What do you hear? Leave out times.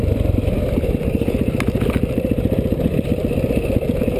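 Enduro dirt bike engine under way, its pitch rising and falling again and again as it accelerates and backs off.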